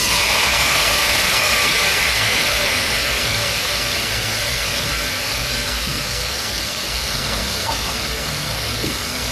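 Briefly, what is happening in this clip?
A spoonful of margarine sizzling as it melts in a hot pan.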